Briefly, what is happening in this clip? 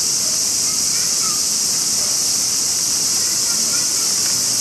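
Chorus of cicadas, a steady high-pitched drone.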